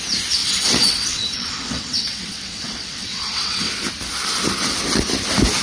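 Nylon bivvy bag and sleeping bag fabric rustling as they are handled and tucked, with two sharp knocks close together near the end, the loudest sounds. A few faint bird chirps early on.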